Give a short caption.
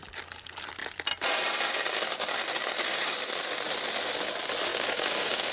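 Plastic sweet wrappers crinkling in short irregular crackles.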